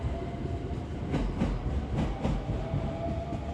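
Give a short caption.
A JR West 289 series electric limited express pulling out and passing close by, its wheels clacking over rail joints. A faint electric motor whine rises slowly in pitch as it gathers speed.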